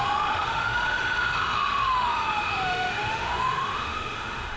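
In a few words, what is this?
siren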